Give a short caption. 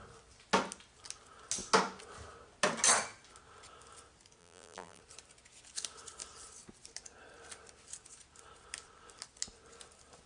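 BX armoured cable being stripped by hand at a bench vise: the spiral metal armour clinks and rattles against the vise and cutters in irregular metallic clacks as it is cut and twisted off the copper wires.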